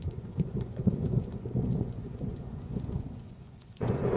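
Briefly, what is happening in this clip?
Thunder rumbling over rain.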